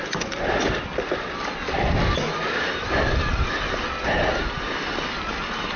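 Mountain bike rolling down a rock slab and dirt trail: a steady tyre rumble and bike rattle, with several sharp knocks, the loudest about two and a half seconds in.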